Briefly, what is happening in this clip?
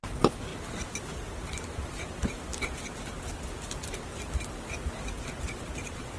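Metal fork mashing peeled bananas in a bowl.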